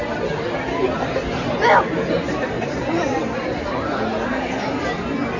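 Background chatter of many people talking in an indoor hall, a steady murmur of overlapping voices, with one short, louder voice rising in pitch about one and a half seconds in.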